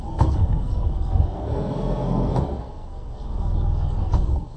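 Sailboat's engine running at low speed while manoeuvring to moor, a steady low rumble that swells louder twice, about half a second in and again around four seconds in.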